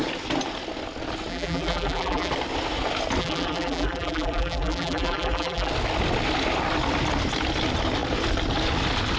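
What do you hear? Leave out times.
Canyon Spectral AL 6.0 mountain bike rolling over a dusty, rocky trail: a steady crunch of tyres on gravel and rattling of the bike, over a low rumble of wind on the microphone, with a few sharp knocks.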